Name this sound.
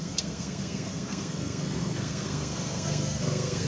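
engine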